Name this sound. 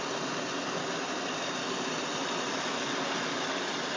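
balloon burner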